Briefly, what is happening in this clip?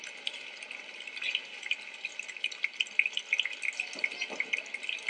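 Theatre audience applauding steadily, with a few cheers over the top.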